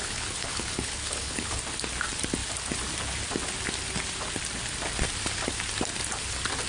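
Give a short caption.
Waterfall: a steady hiss of falling water peppered with many small splashes and drips.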